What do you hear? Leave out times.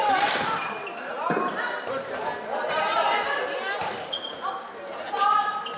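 People talking and calling out in a large sports hall during a floorball game, with a few sharp clacks of plastic sticks and ball on the court floor.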